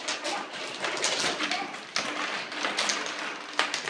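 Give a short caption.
Plastic bottle caps clattering and clicking against a wooden tabletop and each other as they are tipped out of zip-top plastic bags and spread by hand, with the bags crinkling. The clicks come thick and irregular.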